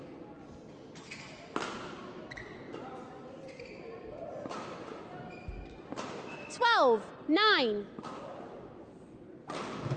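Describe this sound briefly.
Badminton rally: sharp racket strikes on the shuttlecock.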